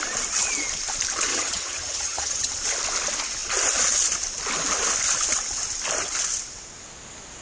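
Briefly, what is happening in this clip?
African forest elephants wading in a shallow forest creek: water splashing and sloshing under their feet, over a steady high-pitched insect drone.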